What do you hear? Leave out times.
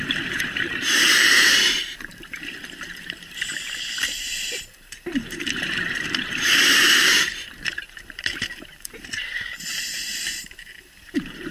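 A scuba diver breathing through a regulator underwater.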